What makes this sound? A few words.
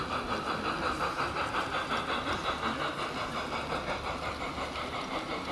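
model train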